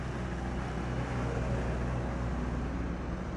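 Low drone of an engine going past, building to its loudest about one and a half seconds in and then fading.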